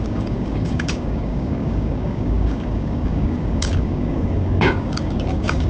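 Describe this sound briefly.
Eating boiled crab by hand: irregular sharp clicks and cracks of crab shell being broken and picked apart, with chewing at the mouth, over a low steady hum.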